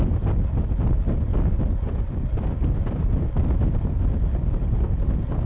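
Wind buffeting the microphone of a bicycle-mounted camera while riding at speed: a loud, steady, low rumble.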